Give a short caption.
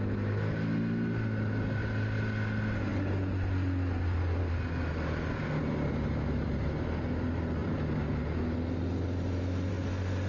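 ATV engine running under way, loud throughout, its pitch holding steady for stretches and rising and falling with the throttle.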